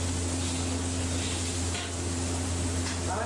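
Gas wok burner running with a steady hiss and low rumble while egg fries in the hot wok, with a few light scrapes of a metal spatula against the wok.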